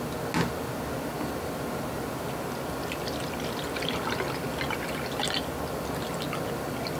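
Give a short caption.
Watery homemade hand sanitizer poured from a glass beaker through a funnel into a narrow glass cylinder.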